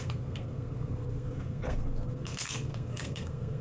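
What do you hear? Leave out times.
Plastic candy wrappers crinkling and tearing as they are handled and unwrapped close up, in irregular bursts.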